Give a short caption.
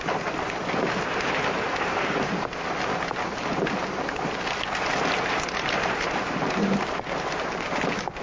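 Steady rain hissing, with many single drops ticking sharply on a nearby surface.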